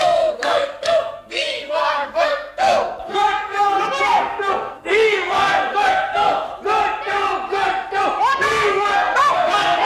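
A small group of people shouting and cheering together, several voices overlapping in excited yells.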